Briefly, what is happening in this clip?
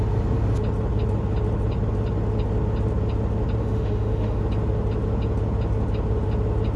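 Semi truck's diesel engine running under way, heard from the cab as a steady low rumble.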